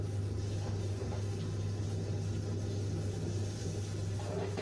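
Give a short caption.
Table-top wet grinder running: its electric motor hums steadily while the stone rollers turn in the steel drum, grinding soaked raw rice.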